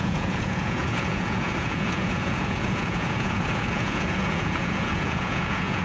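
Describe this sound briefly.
Steady road noise inside a car's cabin while driving at highway speed, a constant low rumble.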